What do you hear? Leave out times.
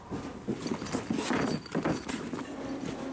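A nylon tool bag being handled: the fabric rustles while metal zipper pulls and hardware clink.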